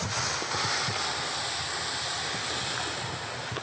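Steady rush of whitewater rapids, with a short sharp knock near the end.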